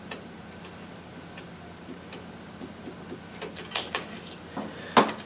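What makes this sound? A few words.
card handling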